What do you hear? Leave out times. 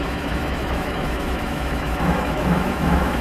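Liquid-circulation pump and water flowing through a stainless ultrasonic cleaning tank, a steady hum with hiss.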